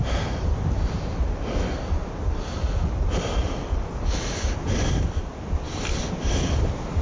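A hiker breathing hard on a steep uphill climb, with repeated loud breaths, over low wind rumble on the microphone.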